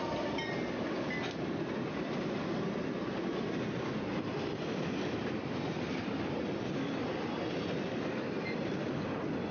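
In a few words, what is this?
freight train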